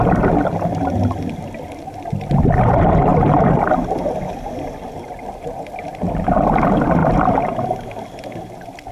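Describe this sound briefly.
Scuba diver breathing through a regulator underwater.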